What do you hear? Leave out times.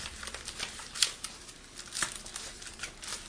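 Paper pages of a printed document in a plastic folder being leafed through by hand: rustling, with irregular sharp page flicks.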